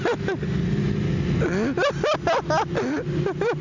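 Honda CBR 600 F3 motorcycle engine running at a steady cruise, heard from the rider's seat. Rapid up-and-down gliding tones sound over it briefly near the start and again through the second half.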